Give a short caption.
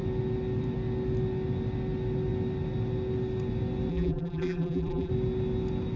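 Cabin noise of a jet airliner taxiing: a steady drone from the engines and the aircraft's systems, with one constant tone over a low hum that stays level throughout.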